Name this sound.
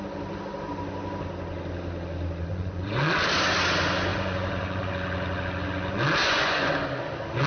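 car engine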